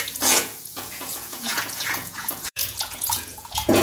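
Metal spoon stirring wet semolina upma in a kadhai: a run of squelching, scraping strokes as water is worked in to keep lumps from forming, with one louder scrape against the pan near the end.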